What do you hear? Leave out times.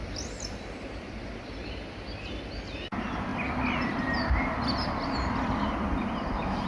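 Songbirds chirping in short repeated phrases over steady outdoor background noise.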